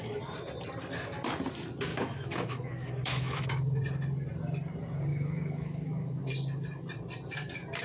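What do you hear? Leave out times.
Scattered sharp clinks and taps of a small fish net and utensils knocking against a metal basin, with small splashes of water.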